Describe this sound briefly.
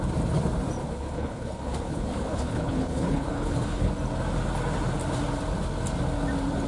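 Isuzu Elf minibus's diesel engine running under way, heard from inside the cab, a steady drone whose pitch rises and falls as the speed changes, with a couple of brief knocks from the body.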